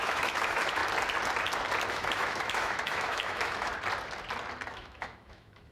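Audience applauding at the close of a talk, a dense patter of many hands clapping that dies away about four and a half seconds in, leaving a few scattered claps.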